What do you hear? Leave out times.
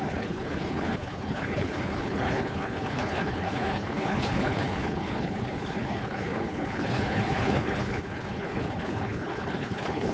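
Diesel-electric locomotive heard from inside its cab while running at speed: a steady mix of engine, wheels-on-rail noise and wind, with a whine that slowly rises in pitch.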